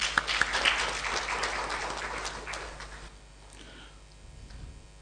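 Audience applauding, a dense patter of clapping that dies away about three seconds in. A steady electrical mains hum runs underneath.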